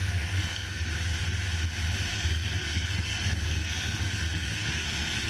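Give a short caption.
Polaris snowmobile running steadily at speed, its engine and track heard from a camera on the hood, with wind rushing over the microphone.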